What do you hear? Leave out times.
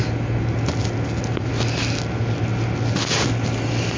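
A steady low hum with scattered short clicks and knocks.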